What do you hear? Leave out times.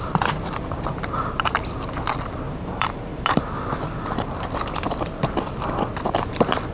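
A small metal digging rod scraping and jabbing into stony soil, gravel crunching and pebbles clicking in irregular strokes.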